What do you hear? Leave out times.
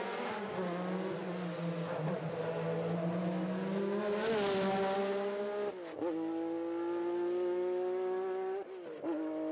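A Porsche 911 racing car accelerating hard uphill past the listener.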